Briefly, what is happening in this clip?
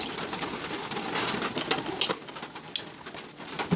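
Hand handling and dropping moringa leaves into a glass blender jar over ice: scattered clicks and rustling.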